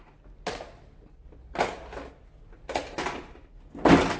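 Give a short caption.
Plastic toy guns and toys being set down and knocked together on a tile floor.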